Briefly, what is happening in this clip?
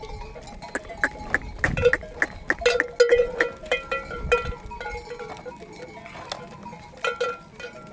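Bells worn by a large herd of goats clanking and ringing irregularly as the goats walk along.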